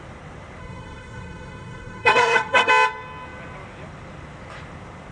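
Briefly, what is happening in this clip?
A vehicle drives past.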